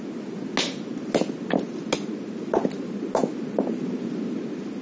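A stone striking shells against rock: about seven sharp knocks, roughly half a second apart, as the shellfish are cracked open to get at the bait inside.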